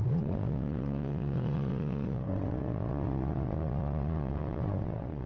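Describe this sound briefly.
Dodge Challenger T/A's 392 (6.4-litre HEMI V8) accelerating, heard from inside the cabin.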